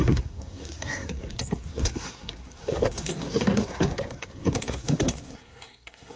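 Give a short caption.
Fishing tackle jangling and clinking, with footsteps through dry grass, in irregular noisy bursts while walking with a rod and a big bait lure.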